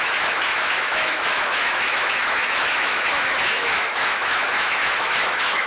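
Loud, steady applause from a roomful of people clapping.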